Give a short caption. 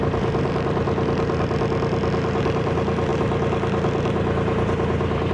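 Ferry boat's engine running steadily: a loud, even drone that does not change.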